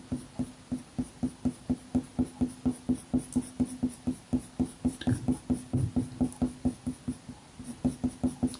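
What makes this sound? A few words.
coloured pencil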